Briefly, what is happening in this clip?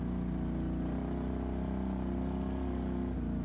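Can-Am Outlander XMR 1000 ATV's V-twin engine, fitted with a Big Gun exhaust, running under way on a muddy trail.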